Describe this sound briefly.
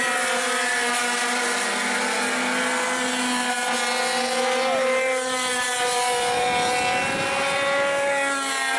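Several pocket bike (minibike) engines racing at high revs together, each a whining tone that rises and falls in pitch as the bikes accelerate and brake through the corners.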